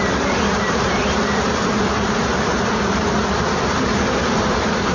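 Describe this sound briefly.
A large swarm of honeybees humming steadily as it walks up a sheet into a hive.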